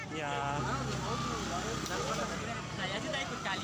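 Honda motorcycle engine idling with a low, steady hum, under people's chatter.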